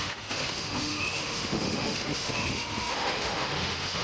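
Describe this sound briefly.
Building demolition by a Case hydraulic excavator: continuous crunching, cracking and clattering as the building's wood framing and cladding break apart and debris falls.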